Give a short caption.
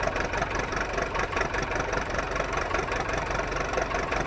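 An engine running with a fast, even chugging.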